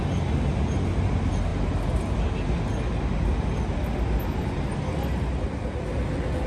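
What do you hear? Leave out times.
Street ambience dominated by a steady low rumble of road traffic.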